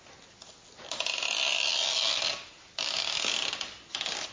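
Red backing liner being peeled off the 3M double-sided tape under a carbon fiber lip spoiler, a rapid run of tiny clicks as the adhesive lets go. It comes in two pulls: the first about a second and a half long, the second shorter, after a brief pause.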